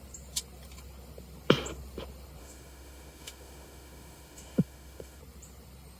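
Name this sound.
insect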